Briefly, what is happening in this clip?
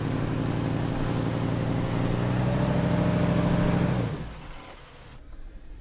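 The Morrvair off-road recovery rig's engine runs hard under load as it strains on the tow ropes against a pickup sunk in lake mud. Its pitch creeps up.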